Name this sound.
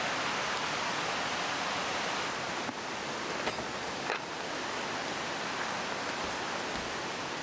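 waterfall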